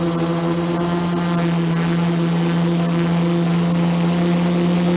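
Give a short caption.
F450 quadcopter's brushless motors and propellers humming steadily while it hovers in loiter mode. The pitch holds nearly constant.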